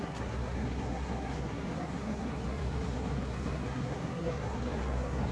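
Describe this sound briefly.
Fishing boat's engine running steadily under way: an even low hum with a faint steady whine over it.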